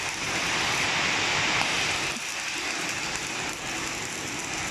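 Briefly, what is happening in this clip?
Electric arc welding: a steady crackling hiss, with a few abrupt shifts in level.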